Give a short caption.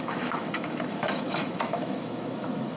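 Light clicks and taps from hands handling a plastic toy car and its loose wiring.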